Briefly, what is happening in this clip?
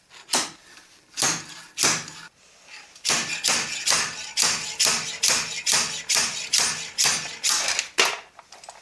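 Butane torch hissing steadily.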